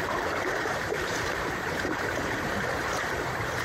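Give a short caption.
River water running over a shallow gravel edge, a steady rushing, with a few faint splashes and knocks from wading in it.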